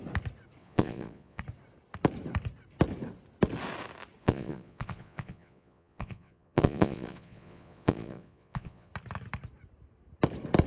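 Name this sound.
fireworks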